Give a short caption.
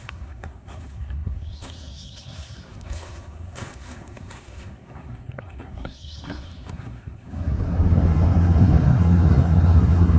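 Footsteps and light crunching on cleared forest ground.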